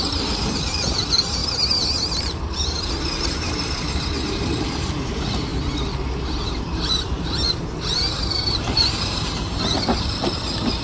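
High-pitched motor and gear whine of small electric RC crawler trucks, a Traxxas TRX-4M among them, wavering up and down and coming and going with the throttle. A steady low rumble runs underneath.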